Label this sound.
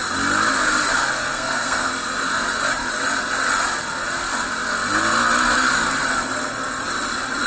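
motorcycle engine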